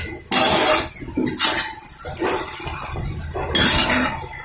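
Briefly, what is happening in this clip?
A metal ladle scraping and knocking against a metal kadai while it stirs boiling jaggery syrup, in uneven strokes with a few louder knocks.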